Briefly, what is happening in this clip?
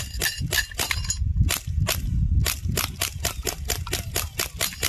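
Rapid gunfire.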